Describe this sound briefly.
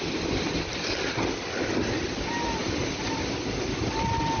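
ScotRail Class 334 electric multiple unit running into the platform and slowing, growing louder as it comes alongside.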